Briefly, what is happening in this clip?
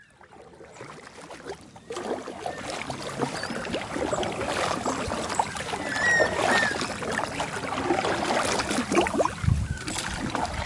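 Wooden canoe paddle strokes in calm lake water.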